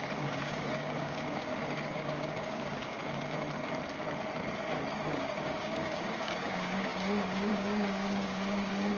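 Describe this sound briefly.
Countertop blender running at high speed, churning soaked Irish moss (sea moss) and water on its way to becoming a gel: a loud, steady motor whir with sloshing liquid.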